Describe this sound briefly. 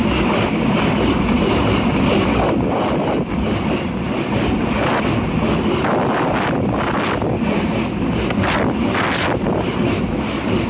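A train passing directly over the microphone placed between the rails.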